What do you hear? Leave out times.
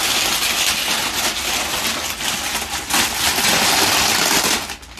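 Wrapping paper being torn and crinkled as a present is unwrapped.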